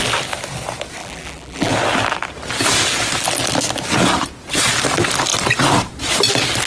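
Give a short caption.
Hands squeezing, pressing and stretching thick fluffy slime in a glass bowl: a run of crackling pops and tearing sounds as trapped air pockets burst.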